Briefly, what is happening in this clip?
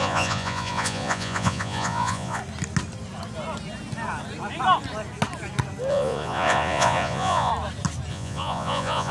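Volleyball players calling and shouting to each other during a rally on grass, with several sharp slaps of hands striking the volleyball scattered through it.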